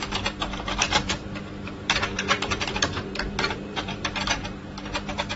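Computer keyboard typing: faint, uneven runs of keystrokes as a line of text is entered, over a low steady hum.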